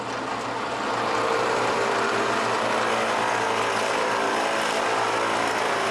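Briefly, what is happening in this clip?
Drill press running at speed while a large bit is fed slowly into a pine 2x4: a steady mechanical whir with the rasp of the bit cutting wood.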